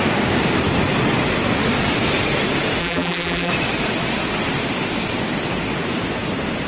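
Steady rushing of water released through a dam's opened outlet valves, an even hiss.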